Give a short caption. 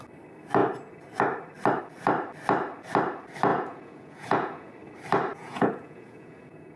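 Deba kitchen knife chopping a red bell pepper into strips on an end-grain wooden cutting board.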